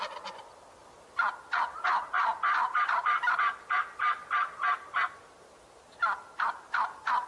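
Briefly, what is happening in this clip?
A turkey calling in long runs of rapid, evenly spaced notes, several bouts separated by short pauses.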